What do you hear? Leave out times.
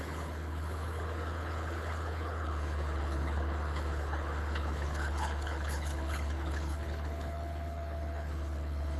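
Kobelco tracked excavator's diesel engine running steadily under load, with a whine that comes and goes as the boom and bucket are worked.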